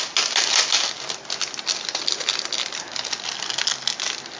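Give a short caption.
Small plastic seasoning sachet of ramen vegetable flakes crinkling and tearing open between the fingers.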